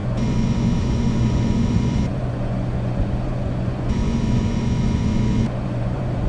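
Graphics-card idle noise switching back and forth every second or two between a low steady hum from the air-cooled Palit RTX 2080 Ti and the EVGA RTX 2080 Ti XC Hybrid. The EVGA's water-cooling pump adds a thin, high whine on top of the hum. This is the pump noise, which the decibel meters do not show.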